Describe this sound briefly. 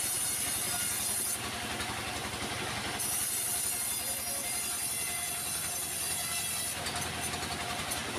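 Vertical band sawmill cutting a log slab into plank: a high hiss of the blade in the wood over the fast, steady chugging of its diesel engine.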